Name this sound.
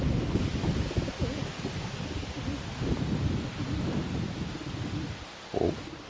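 bird wings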